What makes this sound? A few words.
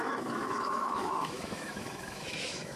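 lion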